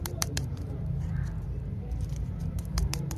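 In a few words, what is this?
candy wrapper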